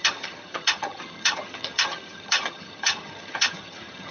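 Hand screwdriver driving a wood screw through a plunge router's base into a wooden board: evenly spaced sharp clicks, about two a second.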